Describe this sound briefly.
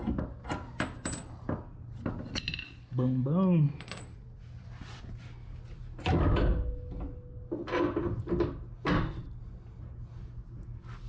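Hammer striking metal parts of a boat trailer's leaf-spring suspension while new bolts and bushings are driven in.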